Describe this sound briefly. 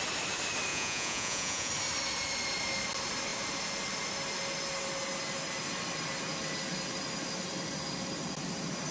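Jet engines running on a carrier flight deck: a loud, steady rush of noise with high turbine whines that slowly fall in pitch. The sound shifts abruptly a few times.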